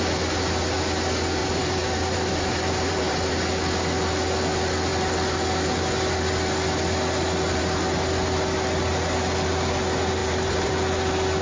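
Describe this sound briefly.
Vermeer Navigator horizontal directional drilling rig's diesel engine running steadily, with a constant hum over the engine noise.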